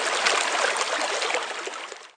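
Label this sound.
waterfall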